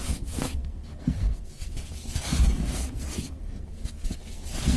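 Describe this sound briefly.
Hands crumbling pressed blocks of gritty baking soda and squeezing and rubbing the loose powder.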